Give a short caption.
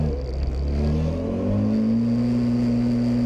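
Audi Sport Quattro S1's turbocharged five-cylinder engine heard from inside the cabin, driven hard: its pitch repeatedly climbs under acceleration and drops through gear changes and braking.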